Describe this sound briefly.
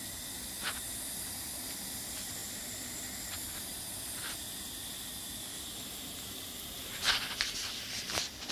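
Steady hiss of a thin flatbread cooking in a pan on a gas burner.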